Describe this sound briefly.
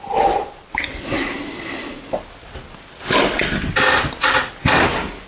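A string of knocks and thumps, a few early on.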